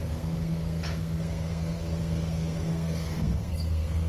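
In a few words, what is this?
crane engine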